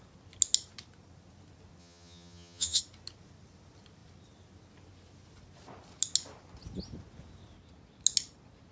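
A dog-training clicker clicked four times, each a sharp double click as it is pressed and released, marking the moments the dog holds still. A soft low knock comes between the third and fourth clicks.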